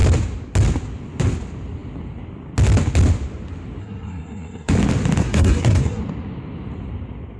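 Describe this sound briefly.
Aerial fireworks shells bursting in loud, sharp bangs.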